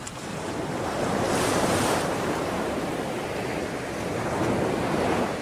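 Ocean waves breaking on a beach: a wave crashes with a bright hiss about one and a half seconds in, and a second wave swells and washes in near the end before falling away.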